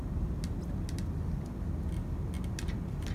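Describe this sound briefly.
Scattered light clicks and clinks of Bullworker bow extension cables and handles being fed through and set underfoot.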